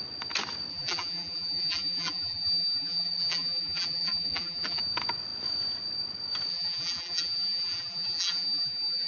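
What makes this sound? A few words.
knocking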